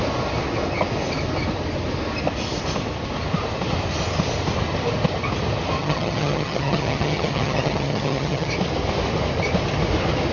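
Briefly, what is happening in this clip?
Freight train rolling past close by, its wagons' wheels clattering over the rail joints with many rapid clicks.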